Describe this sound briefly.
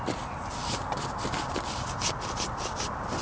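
Close rubbing and scratching, a quick run of short scrapes and clicks, over a steady hiss.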